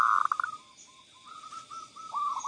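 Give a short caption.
Zebra doves (perkutut) cooing in repeated short phrases with pauses between them.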